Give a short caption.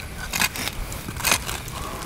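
Log campfire crackling faintly, with irregular snaps and pops.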